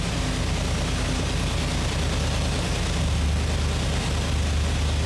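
Supercharged 588-cubic-inch Chrysler Hemi V8 idling on an engine dyno at about 1,100 rpm, a steady low rumble, its exhaust run through temporary dual mufflers.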